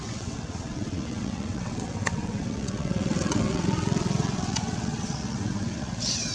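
Low rumble of a motor vehicle's engine passing by, swelling about halfway through and then fading. A few sharp clicks come through, and a brief high chirping call sounds near the end.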